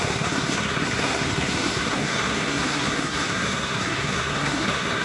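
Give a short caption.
Yanmar diesel engine driving a mortar mixer, running steadily with a fast knocking beat.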